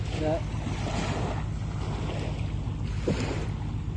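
Small waves washing up onto a sandy beach, the wash rising and falling, over a steady low rumble. A brief knock comes about three seconds in.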